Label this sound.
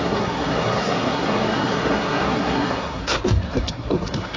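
stream; car gear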